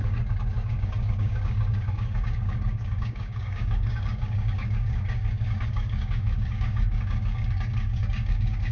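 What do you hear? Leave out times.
1972 Chevrolet El Camino SS's V8 running through its exhaust.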